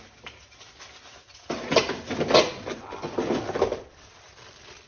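Clattering and rustling of objects being handled in a small room, in a few bursts with sharp clicks, busiest in the middle.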